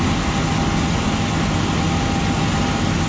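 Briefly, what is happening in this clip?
John Deere 9520RX tractor's diesel engine running steadily, a constant low drone with a steady whine over it.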